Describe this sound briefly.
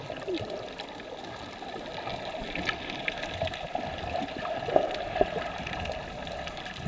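Shallow surf heard underwater: a muffled, steady wash of churning water and bubbles from breaking waves.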